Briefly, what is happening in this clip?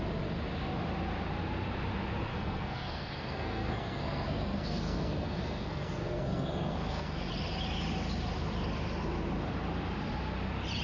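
Go-kart engine heard onboard, its pitch rising and falling as the kart accelerates and lifts off for corners, with several short high-pitched squeals over it.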